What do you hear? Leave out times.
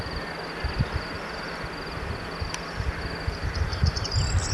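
Crickets chirping in a steady, even pulse.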